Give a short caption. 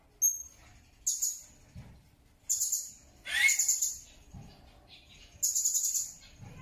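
Blue-crowned hanging parrot (serindit) calling.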